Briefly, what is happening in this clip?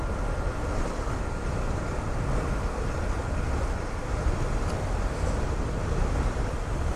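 Wind rushing over the microphone of a moving motorcycle, with the engine running steadily underneath and a faint steady whine.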